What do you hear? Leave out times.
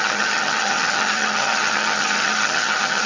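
Metal-cutting bandsaw, driven by a 2 hp motor through a worm gearbox, running with its blade fed down hydraulically into a metal workpiece.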